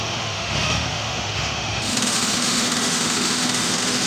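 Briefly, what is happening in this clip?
Farm tractor's diesel engine running steadily under load while its rear wheels dig into mud pulling a loaded trolley.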